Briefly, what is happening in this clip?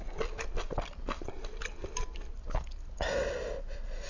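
A person slurping rice noodles out of spicy broth and chewing them, in a string of short and drawn-out slurps.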